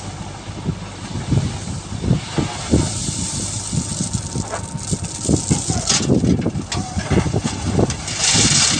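JCB 3DX backhoe loader's diesel engine working as the bucket digs into a pile of stone chips and lifts the load, with a hiss midway. Near the end, stone chips pour from the bucket into the tractor's metal trolley with a rattling, rushing clatter.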